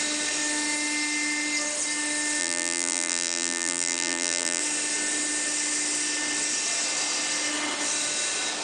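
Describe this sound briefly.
CNC stone router's spindle running steadily while its bit engraves a marble slab under a water-coolant spray: a steady hum with a continuous hiss of cutting.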